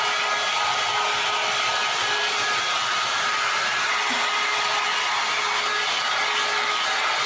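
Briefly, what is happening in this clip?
John Frieda Salon Style 1.5-inch hot air brush running without a break: a constant blowing hiss with a faint steady whine through it.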